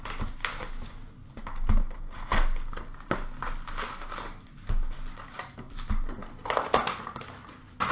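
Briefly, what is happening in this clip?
Hockey card packs being handled and torn open: a run of crinkling rustles and short rips.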